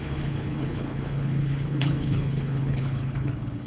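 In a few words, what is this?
tape measure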